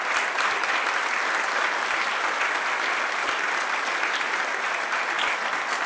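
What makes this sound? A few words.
applause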